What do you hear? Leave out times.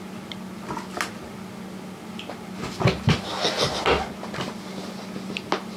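Kittens scuffling around a cardboard box.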